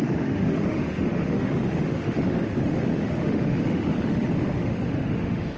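Wind buffeting the microphone aboard a moving cruise boat, over the steady rush of the boat moving through the water. The noise eases a little near the end.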